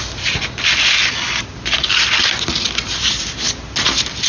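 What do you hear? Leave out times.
Card stock being folded and creased by hand, with a bone folder drawn along the folds: irregular papery rustles, scrapes and rubs.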